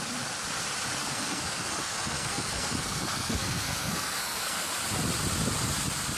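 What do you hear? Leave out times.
Small waterfall pouring over a rock ledge and splashing into a pool below, a steady rushing hiss.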